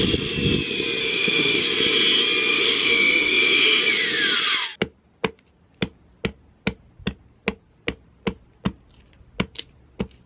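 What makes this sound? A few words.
circular saw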